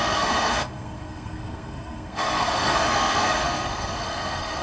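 FM radio static hissing from the car speakers of a Pioneer MVH-150UI head unit while its tuner searches for a station. The hiss cuts out abruptly about a second in, comes back about a second and a half later, and drops somewhat near the end.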